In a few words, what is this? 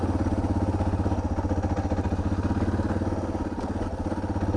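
motorcycle engine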